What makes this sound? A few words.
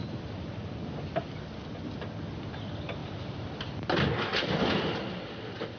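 car door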